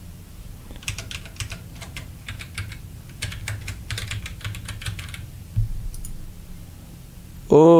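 Typing on a computer keyboard: a quick run of faint key clicks lasting about four seconds. A loud voice starts near the end.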